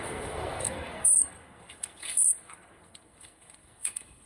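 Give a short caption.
Hand tools working in a motorcycle's spark plug hole: scattered light metal clicks and two short, high squeaks as the thread tap and cutter are handled. A brief rush of noise comes first.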